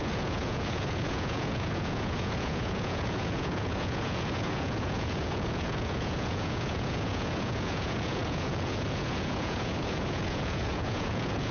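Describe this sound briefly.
Motorcycle riding at a steady pace: wind rushing over the bike-mounted camera's microphone, with the engine running underneath in an unbroken low drone.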